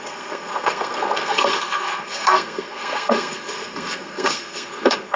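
Objects being handled and moved about: soft rustling with a handful of separate sharp clicks and knocks, the loudest about two seconds in and a quick pair near the end.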